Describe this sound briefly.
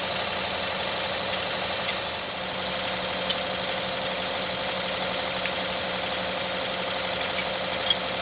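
John Deere 2038R compact tractor's three-cylinder diesel engine running steadily at idle, with a few light clicks along the way.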